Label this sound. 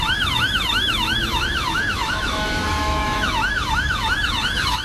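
ambulance siren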